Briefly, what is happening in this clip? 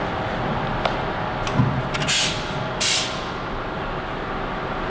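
Steady workshop background noise at a sheet-metal folding machine.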